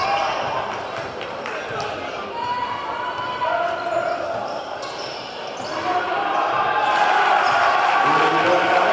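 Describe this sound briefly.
A basketball being dribbled on a hardwood court, bouncing repeatedly, with voices calling and shouting around the gym.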